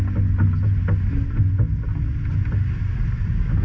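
Off-road 4x4 crawling along a rocky dirt trail: a low, steady engine and drivetrain rumble with frequent short knocks and creaks from tyres on stones and the body and suspension working over the bumps.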